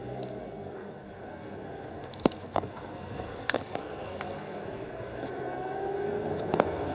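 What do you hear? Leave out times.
Car engine and road noise heard from inside a moving car.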